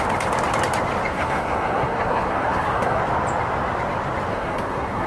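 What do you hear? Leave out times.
Small songbirds, a spotted towhee among them, pecking seed off a wooden picnic table.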